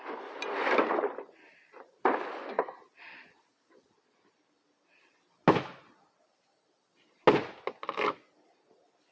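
A hatchet striking a plywood wall: two loud, sharp whacks about six and seven and a half seconds in, the second followed by two lighter knocks. Scuffing and rustling noise comes first, in the opening two seconds.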